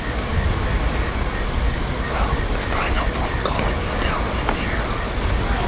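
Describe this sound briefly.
Crickets chirring in a steady, unbroken high-pitched chorus.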